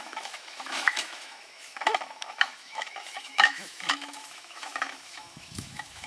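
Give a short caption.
Stirring with a utensil in a cooking pan: a run of irregular scrapes and clinks, over light sizzling from the food cooking.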